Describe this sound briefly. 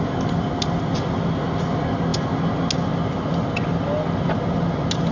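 Union Pacific diesel locomotives running slowly at low throttle, a steady engine hum, with short sharp high clicks now and then.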